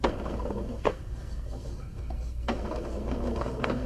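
Bernina sewing machine running slowly on a long basting stitch to gather a fabric circle: a low, steady hum with a few separate clicks.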